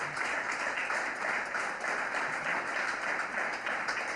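Audience applauding: many hands clapping in a dense, steady patter that begins to ease off near the end.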